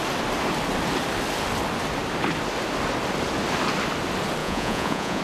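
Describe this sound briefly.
Surf and choppy water with wind buffeting the microphone.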